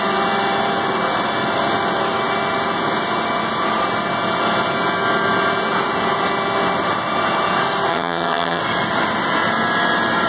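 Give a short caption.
Pade Velox five-axis CNC machining center cutting wood: steady machine noise with several whining tones from the spindle and cutter.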